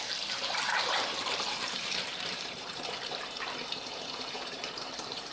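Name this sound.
liquid pouring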